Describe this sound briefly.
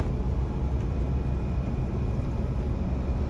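Scania OmniCity double-decker bus on the move, heard from inside the lower deck: its engine and drivetrain give a steady low drone over road noise.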